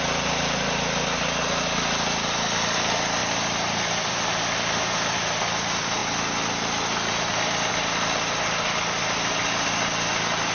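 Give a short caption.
Lesung mini rice mill running steadily on its small engine while milling dried corn kernels: a constant engine drone under an even hiss of grain passing through the machine.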